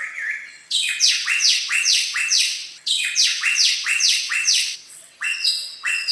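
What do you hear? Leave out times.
Samyong songbird singing loudly and at length.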